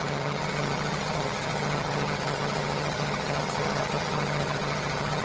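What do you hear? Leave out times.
Mahindra tractor's diesel engine running steadily at a constant speed with an even, pulsing beat, powering a pipe pump that draws water out of the canal through a large hose.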